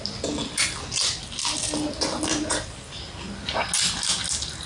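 Close-up eating sounds of someone eating sambal shrimp with rice: wet chewing and lip smacks with a run of short, sharp crunchy clicks, the loudest about four seconds in.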